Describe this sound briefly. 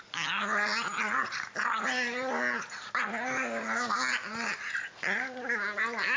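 Pug puppy growling in play as it lunges at a hand, in long wavering runs broken by short pauses.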